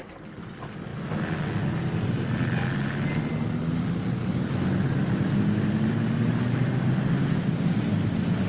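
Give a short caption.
Busy street ambience of many overlapping voices chattering.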